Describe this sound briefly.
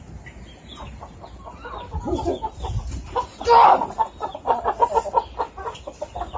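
Chickens clucking and calling as they are chased around the run.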